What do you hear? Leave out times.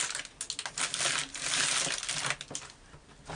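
A thin plastic bag crinkling and rustling as it is handled, in uneven bursts.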